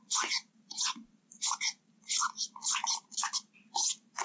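Manual coffee grinder being cranked by hand, the beans crunching in short, even bursts about twice a second.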